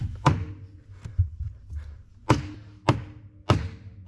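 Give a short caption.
Hammer blows on metal, driving the locking piece and propeller-shaft coupling onto the electric boat motor's shaft: a string of sharp knocks, with the last four the loudest and evenly spaced. The blows are not enough to drive the part home.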